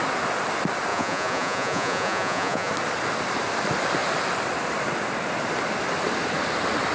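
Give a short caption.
Steady rushing wash of cars ploughing through deep floodwater on a freeway in heavy rain, tyres throwing up spray.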